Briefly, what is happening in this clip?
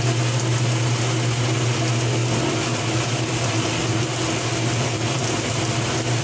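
Old top-load washing machine running empty with a steady motor hum.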